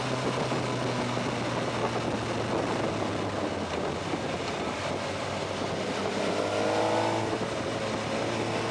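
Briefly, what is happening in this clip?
Onboard sound of a Suzuki GSX-R 1000's inline-four engine under a steady rush of wind, the revs rising in several pulls as it accelerates.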